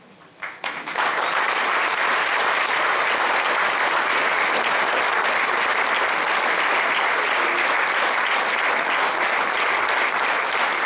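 Audience applauding, breaking out about half a second in after a brief hush and going on steadily.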